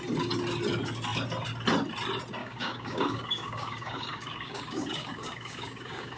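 Sonalika tractor's diesel engine running with a steady low hum as it pulls a loaded trailer through soft mud, with irregular clattering and rattling over it.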